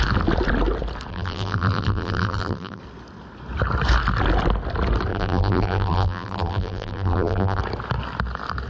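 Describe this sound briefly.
Rough surf on a black-pebble beach, heard right at the waterline as waves wash over and around the camera.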